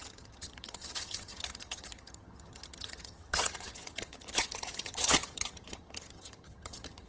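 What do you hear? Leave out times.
Packaging of a 2022 Bowman Inception trading-card box being handled and torn open.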